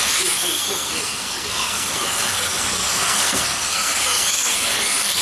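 Slot cars' small electric motors whining as they lap the track, the pitch rising and falling again and again as cars speed up and slow for the corners, over a steady hiss. A sharp click sounds about three and a half seconds in.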